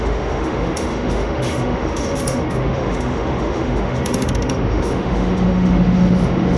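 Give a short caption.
Metal chopsticks and a spoon clicking and clinking against bowls and dishes while eating.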